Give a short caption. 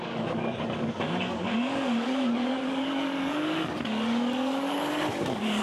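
Turbocharged 2.8 VR6 engine of a VW Golf IV hillclimb car revving hard.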